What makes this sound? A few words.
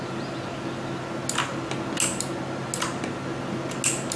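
mouse and keyboard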